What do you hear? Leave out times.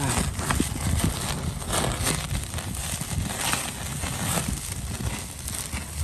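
Skewered duck kebab pieces crackling and sizzling over hot charcoal, with lemon juice dripping onto the meat and coals, a dense, steady run of small pops and ticks.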